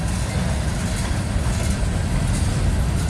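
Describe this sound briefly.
Freight train cars rolling past at close range: a steady low rumble of steel wheels on rail, with scattered clicks and clatter from the wheels and couplers.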